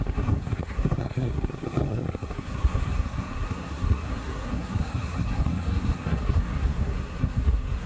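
Tuk-tuk (auto-rickshaw) engine running as it drives along a road, heard from inside the open cabin, with a loud, uneven low rumble.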